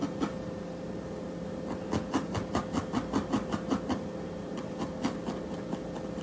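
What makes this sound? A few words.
felting needle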